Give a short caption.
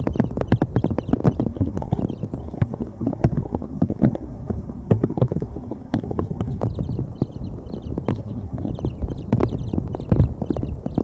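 Storm wind hitting an outdoor nest camera's microphone: a steady low rumble with rapid, irregular clicks and knocks.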